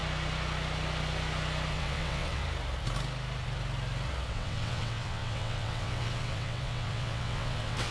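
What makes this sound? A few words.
pressure washer engine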